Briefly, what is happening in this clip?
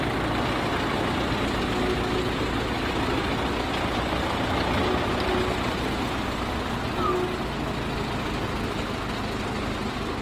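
Shunting locomotives running steadily as they haul a brake van and short goods wagons past.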